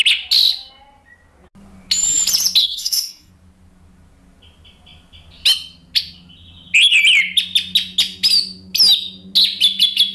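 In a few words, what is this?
thrush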